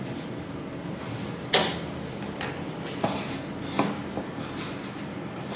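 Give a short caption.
A wooden chopstick stirring flour into a wet green vegetable mixture in a wooden bowl, scraping and knocking against the bowl in irregular strokes with pauses between them.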